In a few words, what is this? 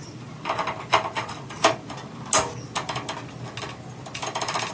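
screwdriver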